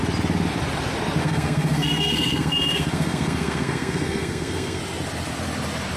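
A motor vehicle engine running close by, a steady low throb. About two to three seconds in there are two short high-pitched tones.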